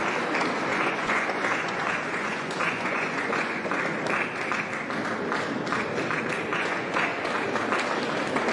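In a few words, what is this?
applause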